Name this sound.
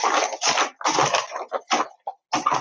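paper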